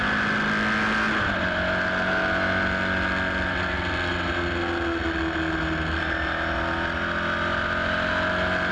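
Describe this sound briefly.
Ford Pinto 2.0-litre four-cylinder engine of a Sports 2000 racing car heard from the cockpit, accelerating hard. It climbs in pitch and drops back at each upshift.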